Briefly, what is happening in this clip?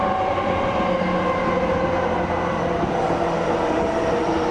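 Traction motors and inverter of a JR East E233-series motor car (MoHa E233-4) whining as the train runs, several tones sliding slowly down in pitch over the wheel and running noise: the train is slowing.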